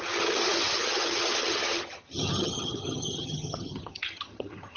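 A person breathing heavily close to the microphone: two long breaths, one of about two seconds and then, after a short gap, another fading out, followed by small mouth clicks.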